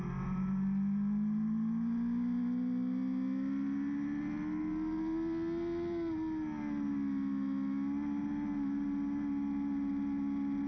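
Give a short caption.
2017 BMW S1000RR inline-four with an Akrapovic exhaust, heard onboard on the track.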